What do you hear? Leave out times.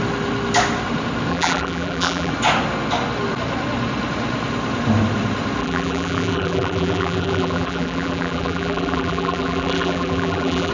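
Crawler crane engine running with a steady hum as it lifts a steel counterweight block. Sharp knocks sound over it.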